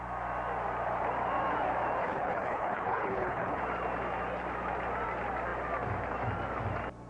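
Stadium crowd cheering a touchdown: a dense, steady mass of many voices that cuts off suddenly about seven seconds in.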